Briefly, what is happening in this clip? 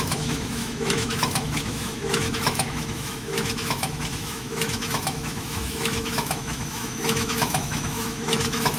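Acepack S-180 spice sachet packing machine running: a steady motor hum under rapid, continuous mechanical clicking.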